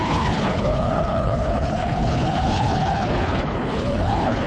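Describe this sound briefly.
Four iFlight Cyber Xing 2207.5 1777kv brushless motors and propellers of an FPV freestyle quadcopter in flight, a steady whine over a dense rushing noise.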